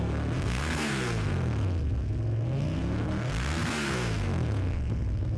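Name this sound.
motorcycle engine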